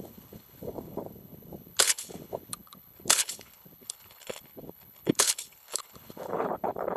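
Three shots from a Saiga-12K semi-automatic 12-gauge shotgun firing buckshot, spaced a second or two apart.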